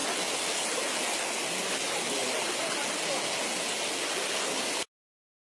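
Floodwater rushing steadily across a submerged road. It cuts out abruptly about four and a half seconds in and comes back as the deeper rush of a fast, muddy flood torrent.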